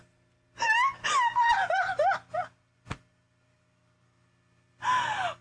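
A woman laughing hard: high, wavering cries of laughter, then a pause and a loud gasping breath near the end. A single sharp click falls in the middle of the pause.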